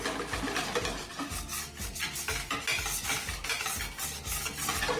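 Wire balloon whisk beating a thin chickpea-flour-and-water batter in a bowl: a fast, continuous run of clicks and scrapes as the wires knock the bowl and churn the liquid, whisking it until it is free of lumps.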